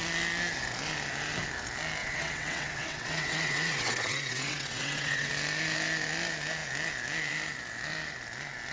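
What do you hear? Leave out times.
Taiyo Nitro Max radio-controlled monster truck driving on asphalt: a continuous motor drone whose pitch rises and falls again and again as it speeds up and slows, over a steady high whine.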